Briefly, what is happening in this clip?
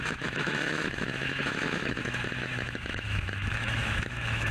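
Superkart's two-stroke engine under way, heard onboard, its revs climbing and dropping again and again as the kart accelerates and slows through the lap.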